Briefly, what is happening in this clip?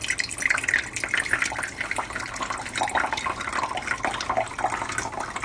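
Liquid draining from a glass separatory funnel through its opened stopcock into a glass beaker.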